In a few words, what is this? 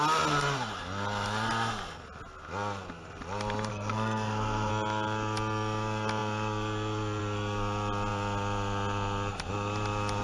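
pocket bike engine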